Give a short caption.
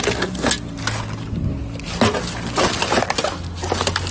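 Bags of collected litter, plastic and paper, crinkling and rustling as they are handled, with many sharp crackles and clicks; a steady low hum runs underneath.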